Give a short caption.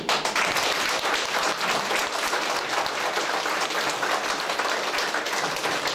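An audience applauding: many hands clapping in a steady, dense patter that starts abruptly and holds at an even level throughout.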